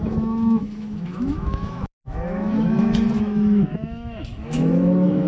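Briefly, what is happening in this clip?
A herd of cattle mooing and bawling, many long calls overlapping one after another.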